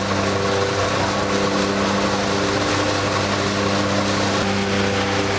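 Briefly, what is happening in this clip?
Truck-mounted hazelnut husking machine running steadily: a continuous engine-like hum under an even hiss.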